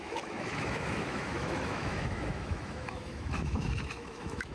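Wind buffeting the microphone in uneven gusts, over small sea waves lapping in shallow water.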